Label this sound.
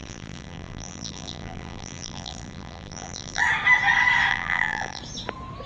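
rooster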